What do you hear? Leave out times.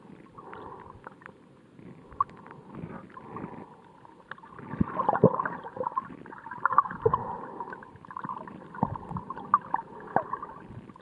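Underwater sound picked up through a camera's waterproof housing.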